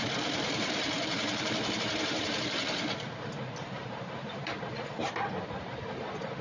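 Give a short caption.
Hirose sewing machine stitching a narrow fabric strip.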